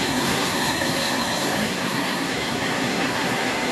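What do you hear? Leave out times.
2015 Cummins ISX15 inline-six diesel engine being started on a test stand.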